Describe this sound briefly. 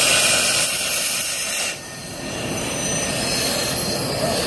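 Oxyacetylene torch with a gouging (scarfing) tip cutting, a steady hissing roar of the cutting-oxygen jet blowing molten steel out of the backing bar.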